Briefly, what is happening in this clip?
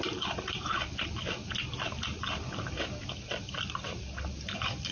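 Close-miked eating by hand: steady chewing with many sharp, wet mouth smacks and crunches.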